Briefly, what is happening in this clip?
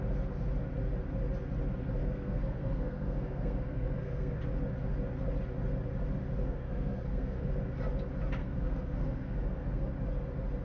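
The old steel ship's inboard engine running in gear with a steady low throb, working against the aft line to swing the bow back.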